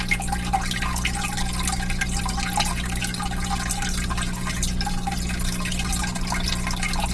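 Water dripping and trickling in a turtle tank, with scattered small drip clicks over a steady low hum.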